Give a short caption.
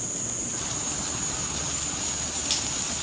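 Steady high-pitched drone of insects.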